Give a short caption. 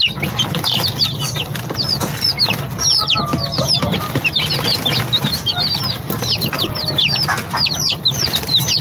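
A brood of day-old chicks (Brahma, bantam Cochin, Sultan and İspenç) peeping constantly: many short, high, falling peeps from many birds overlapping, over a steady low hum.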